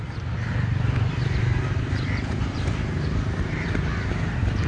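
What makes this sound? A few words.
footsteps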